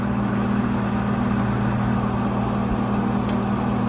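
Overhead projector's cooling fan running with a steady hum, with two faint ticks partway through.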